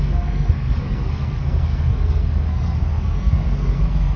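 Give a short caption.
Steady low rumble of car engine and road noise heard from inside a car's cabin as it creeps forward in slow traffic.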